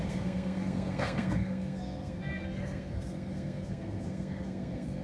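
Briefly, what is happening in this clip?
Interior of a Kawasaki C151 metro train car standing at a station.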